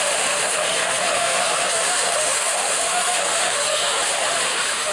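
Toy electric trains, a 1920s tinplate freight and a semi-scale passenger train, running on metal track: a steady rolling rumble and clatter of wheels and motors, easing a little near the end.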